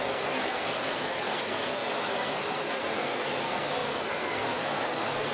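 Steady, loud rushing of water from fire hose streams at a working fire, with a faint low hum of running fire apparatus beneath.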